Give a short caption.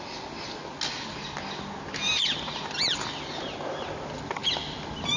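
Birds calling: short, arched chirps repeated at irregular intervals over a faint steady outdoor background.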